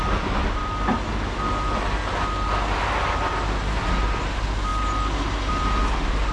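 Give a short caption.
Heavy diesel engine idling with a steady low rumble.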